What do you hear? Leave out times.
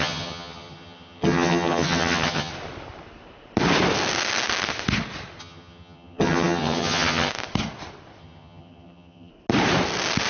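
A 500-gram consumer firework cake firing shot after shot.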